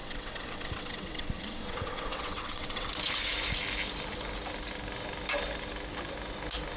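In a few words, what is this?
jukebox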